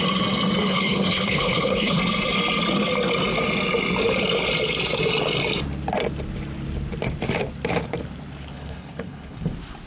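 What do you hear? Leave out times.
Water from a hose pouring into a plastic jerrycan.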